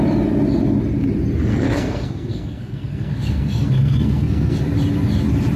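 Ford Mustang V8 engines rumbling as the cars roll slowly through a parking lot, easing off about two and a half seconds in and building again around four seconds.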